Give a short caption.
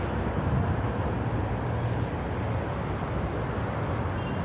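Steady road traffic and engine noise, an even low rumble with no single event standing out.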